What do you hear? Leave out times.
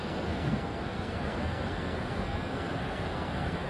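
Steady rush of water pouring over a low-head concrete dam spillway close by.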